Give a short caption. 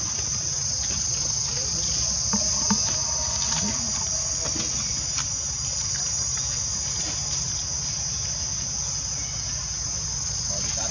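Steady high-pitched buzzing of an insect chorus, with a few faint clicks over it.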